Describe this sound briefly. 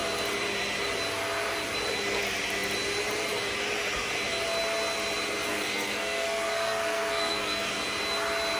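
Stick vacuum cleaner with a powered brush-roll floor head running steadily as it is pushed back and forth over an area rug: a continuous rush of air with a steady high whine, and a middle tone that drops in and out.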